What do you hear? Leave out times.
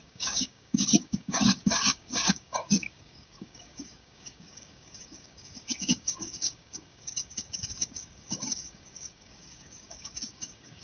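Graphite pencil scratching on drawing paper in many short, quick shading strokes.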